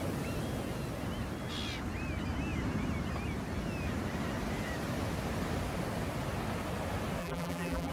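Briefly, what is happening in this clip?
Sea waves washing in continuously.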